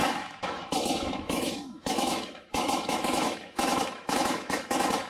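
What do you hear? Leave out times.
Rifle gunfire.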